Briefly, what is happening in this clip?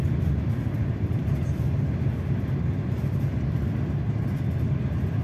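Steady low rumble of a high-speed passenger train running at speed, heard from inside the cabin.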